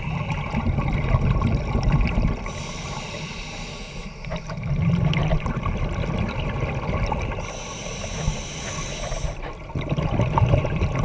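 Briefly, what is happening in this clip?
Scuba diver breathing through a regulator underwater.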